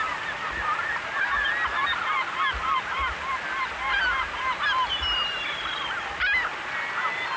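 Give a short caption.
Many bald eagles calling at once: a dense, overlapping chorus of high, chattering calls.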